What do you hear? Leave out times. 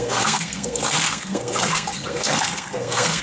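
Consul CWL16AB 16 kg top-load washing machine agitating a load of clothes: water sloshing and churning around the central agitator in a steady rhythm of regular strokes, the wash stage of the cycle.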